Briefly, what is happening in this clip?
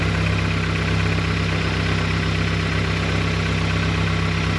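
Engine-swapped Honda Civic idling steadily, heard from under the car by the exhaust. The exhaust's V-band flange shows no bubbles under soapy water, so it is no longer leaking.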